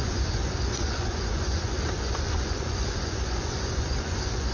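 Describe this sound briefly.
Outdoor ambience of insects with a low steady rumble.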